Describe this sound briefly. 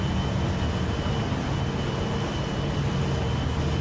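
Steady low engine drone of a river cruise ship, with a constant faint hum above it.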